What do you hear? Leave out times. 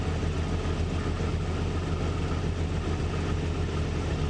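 Steady cockpit drone of a light aircraft's piston engine and propeller in flight, a low hum with a steady whine that wanders slightly in pitch.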